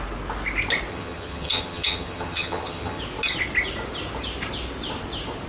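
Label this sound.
spoon clink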